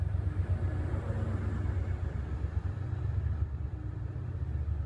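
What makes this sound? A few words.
diesel locomotive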